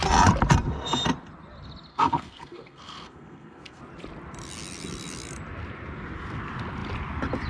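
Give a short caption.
Knocks and rattles of handling on a fishing kayak.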